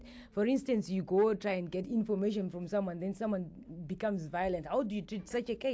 Radio Wezhira, Masvingo, Zimbabwe - Studio workshop conversation...
The recording pictures part of a workshop meeting with four of the young women members of the studio team. Sharon Mpepu, Thabeth Gandire, Chiedza Musedza, and Ivy Chitengedza are coming to the community radio and studio practice from varied professional backgrounds, but now they are forming an enthusiastic team of local journalists. Chiedza, who already came from media practice to the community radio, begins describing a situation they recently faced while gathering information in town… the others join in…